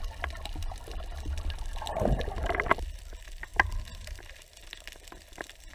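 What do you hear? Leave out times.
Underwater sound heard through a camera housing.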